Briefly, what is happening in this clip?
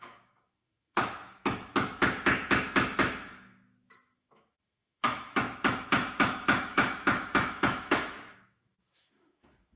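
Hammer driving a screwdriver against a stuck nail, used as a punch to knock the nail aside and free the microwave trim.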